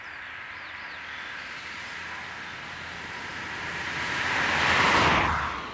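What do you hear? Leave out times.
A car on a country road coming closer.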